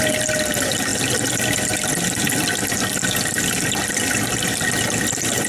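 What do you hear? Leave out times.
Steady trickling and bubbling of aquarium water, full of small drips and splashes.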